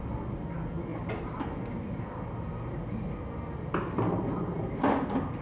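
Sheet-metal side panel of a desktop computer tower case being worked loose and pulled off. A few light metal clicks and knocks lead to two louder clanks, each with a short ring, about five seconds in.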